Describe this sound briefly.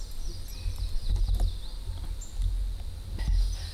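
A steady low rumble with a couple of soft knocks, and birds chirping high in the background in short falling notes.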